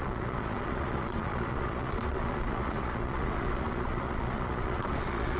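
A few sharp clicks at a computer desk, irregularly spaced, from a mouse and keyboard used for editing. Under them is a low, steady room hum.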